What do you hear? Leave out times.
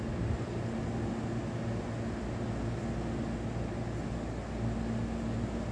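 Hankyu 7000 series electric train standing at the platform, its onboard equipment and air conditioning giving a steady low hum with a few held tones. The audio is played backwards.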